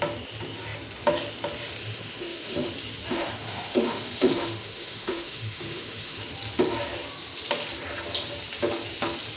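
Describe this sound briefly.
Butter sizzling as it melts in a frying pan.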